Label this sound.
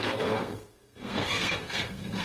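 oven door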